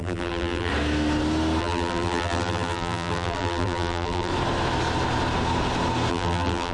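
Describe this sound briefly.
Snowmobile engine running under way across snow, heard from the rider's seat.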